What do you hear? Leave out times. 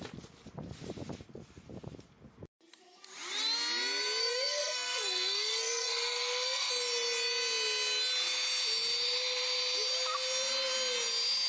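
Crackling handling noise.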